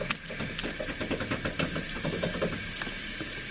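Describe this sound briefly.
Red squirrel eating sunflower seeds from a bowl: scattered sharp clicks and crunches of shells and seeds rattling as it handles them, busiest and loudest late on, over a steady background hiss.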